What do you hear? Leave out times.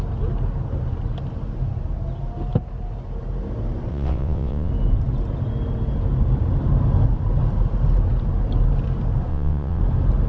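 Car driving at low speed, heard from inside the cabin: a steady low rumble of engine and tyres on the road.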